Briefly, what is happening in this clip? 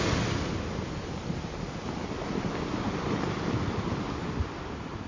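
Surf.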